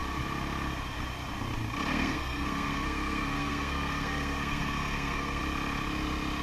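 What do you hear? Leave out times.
Dirt bike engine running on an off-road trail, its pitch rising and falling as the throttle is worked, with a few brief louder knocks along the way.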